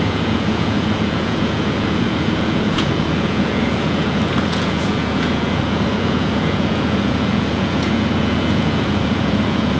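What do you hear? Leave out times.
Steady hum of kitchen ventilation.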